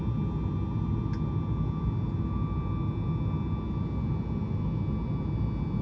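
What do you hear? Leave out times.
Steady jet engine noise heard inside the cabin of a Boeing 737-8 Max with CFM LEAP-1B engines: a loud, even low rumble with a steady whine over it.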